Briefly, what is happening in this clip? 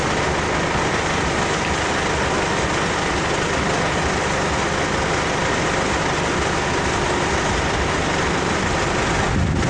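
Steady hum of road traffic, with cars idling while they wait at the closed level crossing.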